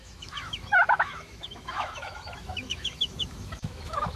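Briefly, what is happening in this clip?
Farmyard poultry calling: a turkey gobbling in quick rattling runs and chickens clucking, in many short calls.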